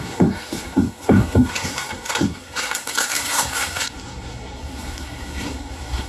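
Cornbread batter being stirred by hand in a stainless steel mixing bowl: a utensil clinking and scraping against the metal in quick repeated strokes, stopping about three and a half seconds in.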